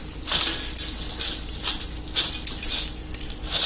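Crisp fried gram-flour sev rustling and crackling as bare hands toss and mix it in a stainless steel bowl, in repeated surges about once a second. It is handled lightly so it does not break up.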